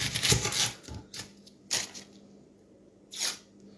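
Kitchen knife cutting into an onion while its dry papery skin is peeled and torn away. There is a dense rustle in the first second, then three short scrapes spaced out through the rest.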